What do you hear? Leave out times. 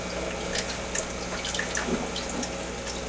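Aquarium water trickling and dripping steadily over a constant low hum, as from the tank's filter running, with small scattered drip and splash ticks.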